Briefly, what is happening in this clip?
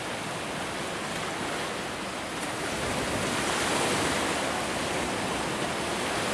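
Sea waves washing in among rocks on a beach.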